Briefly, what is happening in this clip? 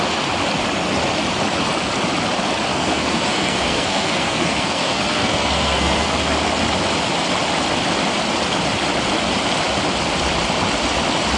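Creek water rushing through a whitewater riffle: a steady, even rush.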